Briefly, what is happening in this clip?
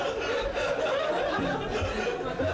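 A room of people laughing and chuckling.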